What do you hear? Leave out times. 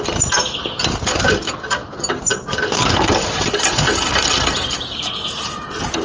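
Caged goldfinches moving about in a wire cage.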